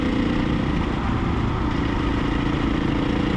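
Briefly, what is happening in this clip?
Husqvarna dirt bike's engine running under way at a steady cruise, its note rising and falling slightly with the throttle, over a constant rush of wind noise.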